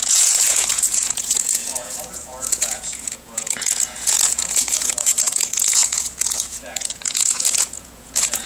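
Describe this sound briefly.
Trading-card booster pack and plastic blister packaging crinkling and being torn open by hand, in repeated irregular bursts of crackling.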